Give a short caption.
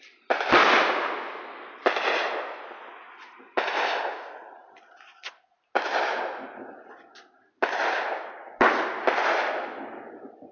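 Fireworks going off one after another.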